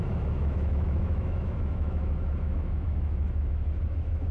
Long train is crossing the bridge near Paldiski street in the middle of the night. (jaak sova)